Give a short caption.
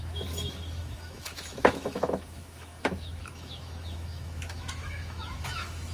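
Eating sounds from a seafood papaya salad: scattered short clicks and crunches.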